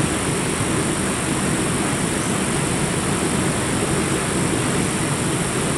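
Steady outdoor background hiss with no distinct sounds standing out.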